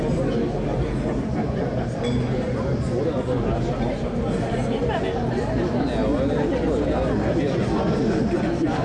dieffenbachstraße: bürgersteig vor galerie baba berlin - the city, the country & me: pavement in front of the gallery baba berlin
pavement in front of the gallery baba berlin, opening of an exhibition, people talking
the city, the country & me: july 3, 2009
Berlin, Germany, 3 July, 23:31